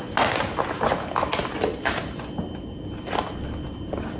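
Crinkling and rustling of a stiff, glossy woven-plastic tote bag being handled and opened: a scatter of short crackles, busiest in the first two seconds and sparser after.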